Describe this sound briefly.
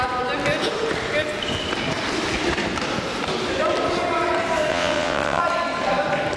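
Many children's feet thudding irregularly on a hard sports hall floor as they hop on one leg and land, with children's voices underneath.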